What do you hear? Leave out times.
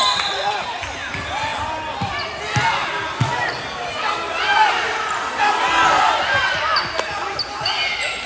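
Basketball bouncing on a hardwood gym court, with a few short high squeaks and players and spectators shouting, echoing in a large hall.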